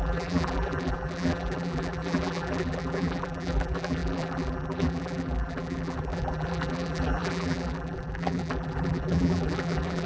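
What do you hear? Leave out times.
Heavy rain drumming on a moving car, with a steady low rumble underneath; the hiss swells and eases several times.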